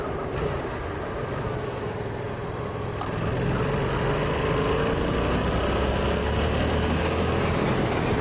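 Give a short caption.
Yamaha XSR700's parallel-twin engine running at a steady cruise, with wind rushing past.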